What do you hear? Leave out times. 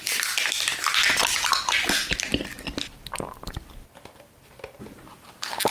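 Thin clear plastic being crumpled and crunched in the hands, a dense crackling in two long stretches with a lull between them.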